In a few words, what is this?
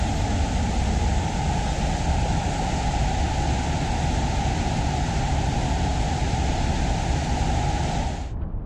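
waterfall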